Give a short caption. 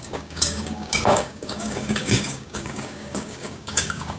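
Eating crispy fried chicken.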